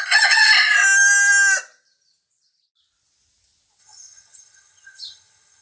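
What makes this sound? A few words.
rooster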